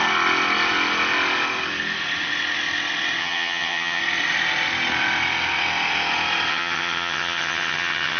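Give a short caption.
Wood copy lathe shaping a wooden baseball bat: the spinning blank and the traveling cutter make a steady cutting noise with a high machine whine.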